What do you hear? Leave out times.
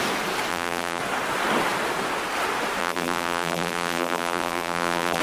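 Ocean surf.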